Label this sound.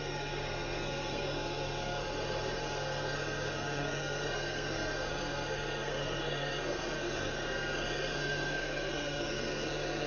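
toy vacuum cleaner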